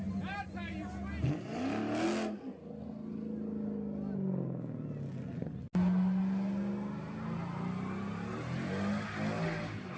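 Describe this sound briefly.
V8 engine revving hard while a car does burnouts and donuts, rear tires squealing, the engine note rising and falling as the throttle is worked.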